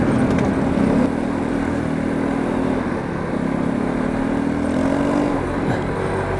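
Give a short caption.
Motor scooter engine running while riding, its note shifting up and down with speed, under steady wind noise.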